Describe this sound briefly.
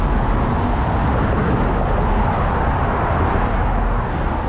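Steady freeway traffic noise, vehicles rushing past close by, with heavy truck engines running and a few light clicks.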